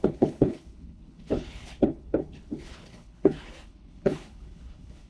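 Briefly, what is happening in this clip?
Floor tile being tapped with a hand tool to bed it into wet mortar: a quick run of four knocks.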